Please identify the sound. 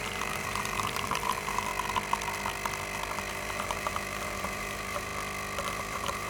Sound effects > Other mechanisms, engines, machines
coffee machine cup
CoffeMachine and some coffe from machninecoffe Recorded that sound by myself with Recorder H1 Essential / in office
Cup, Coffe